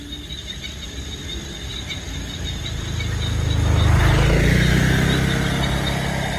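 A motorbike passes close by, its engine growing louder to a peak about four and a half seconds in, then fading as it rides away.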